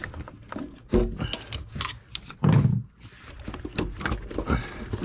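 Clattering, clicks and knocks as a valve cover is worked loose and lifted off a GM 3.6L V6, its captive bolts jingling in their rubber bushings. The loudest knock comes about two and a half seconds in.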